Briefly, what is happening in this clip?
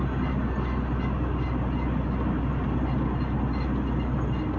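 Truck cab on the move: steady engine and road noise.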